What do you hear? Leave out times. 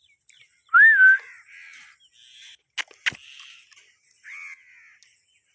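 Blue Indian ringneck parakeet calling.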